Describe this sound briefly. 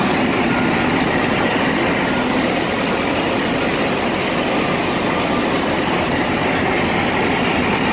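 Semi truck's diesel engine running steadily, heard from inside the cab.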